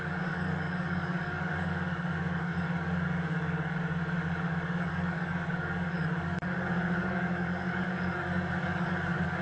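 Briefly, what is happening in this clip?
DJI Phantom quadcopter's motors and propellers humming steadily, heard from the GoPro mounted on the drone in its waterproof case. The pitch shifts slightly as the drone flies.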